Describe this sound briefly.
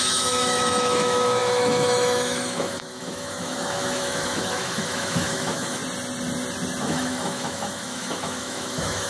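Steady low electrical hum with faint steady tones from a TV and DVD player as the disc loads.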